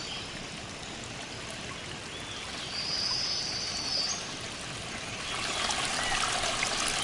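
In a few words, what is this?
stream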